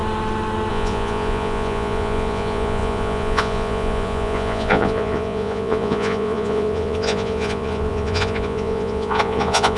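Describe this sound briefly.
Scattered metallic clanks and knocks as the steel bender and its mount are handled and fitted, over a steady shop hum made of several constant pitches.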